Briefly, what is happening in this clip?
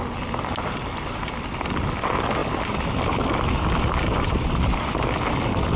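Santa Cruz Bronson mountain bike descending a dirt singletrack at speed: wind buffeting the microphone and the tyres rolling over dirt, with scattered rattles and knocks from the bike, getting louder as speed builds.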